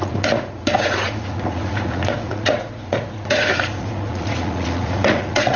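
Metal spoon scraping and clinking against a plastic bowl while tossing chopped cherry tomatoes, in irregular strokes. A steady low hum runs underneath.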